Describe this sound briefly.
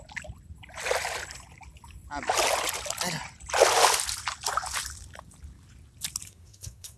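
Pond water splashing and sloshing as a man wading in it hauls up and gathers a cast net and moves through the water.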